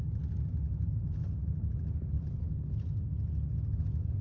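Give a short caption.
Steady, loud, deep rumble of an Airbus A350-900's Rolls-Royce Trent XWB engines at takeoff power, with runway rumble, heard from inside the passenger cabin during the takeoff run.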